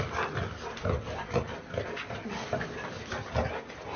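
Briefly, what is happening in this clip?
A litter of golden retriever puppies mobbing an adult golden retriever, making many short, irregular dog sounds over the scuffle of paws.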